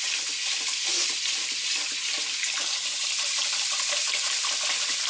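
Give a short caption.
Kitchen tap running steadily into a pot of rice while the rice is washed by hand, water splashing over the grains.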